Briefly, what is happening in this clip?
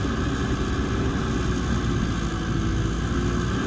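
Caterpillar 312B hydraulic excavator's diesel engine running steadily while the machine digs and swings.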